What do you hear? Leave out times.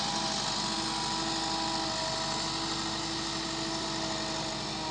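Massey Ferguson 385 tractor's four-cylinder diesel engine running hard at steady revs while trying to pull a loaded trailer.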